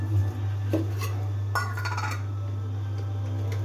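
Metal kitchen utensils and dishes clinking and knocking a few times, with a longer ringing clink about two seconds in, over a steady low hum.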